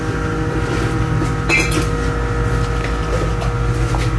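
A single sharp metallic clink about one and a half seconds in, ringing briefly, over a steady low hum.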